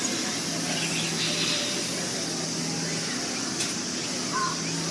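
Grey crowned crane booming: low, steady hooting notes, each held for under a second and repeated about every two seconds.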